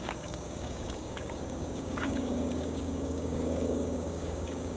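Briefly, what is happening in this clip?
Swampy woodland ambience: a steady high insect drone.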